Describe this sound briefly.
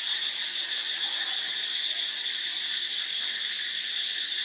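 Daytime insect chorus: a steady, high-pitched buzzing drone with no breaks, plus a couple of faint short chirps.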